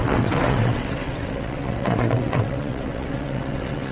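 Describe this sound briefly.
Commercial dishwashing machine running with a steady low hum and noise.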